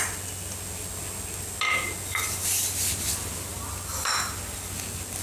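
Light kitchen clatter while a stuffed paratha is readied for rolling: a wooden rolling pin and utensils are handled on a granite countertop, giving four sharp clinks and knocks. The one about one and a half seconds in rings briefly. A faint low hum lies underneath.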